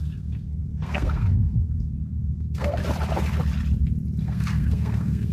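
A hooked bighead carp splashing and sloshing in the water in several bursts as it is played on a bent spinning rod, over a steady low rumble.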